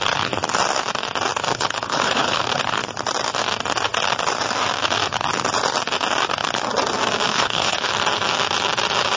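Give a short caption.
TNT Glow Saber handheld fireworks sword burning.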